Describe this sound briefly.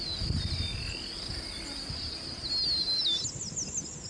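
Birds chirping and calling repeatedly in high-pitched notes over a low rumbling noise.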